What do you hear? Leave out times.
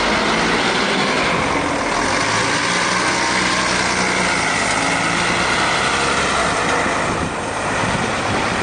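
Single-deck diesel buses pulling away and driving past close by, their engines running and rising in pitch as they accelerate.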